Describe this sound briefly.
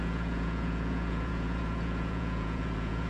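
Kubota compact tractor's diesel engine running at a steady speed, a constant drone.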